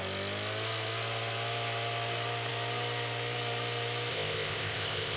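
Honda FG110 mini tiller's GX25 four-stroke engine running steadily at working speed, driving the edger tine as it cuts a lawn edge. The pitch rises a little in the first second, then holds steady.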